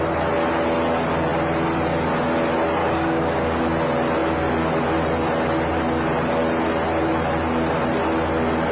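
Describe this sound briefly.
Airboat engine and propeller running at a steady speed: a loud, even drone with a deep hum.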